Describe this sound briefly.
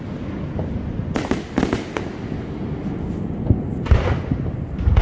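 Aerial fireworks shells bursting during a display: about a dozen sharp bangs at uneven intervals.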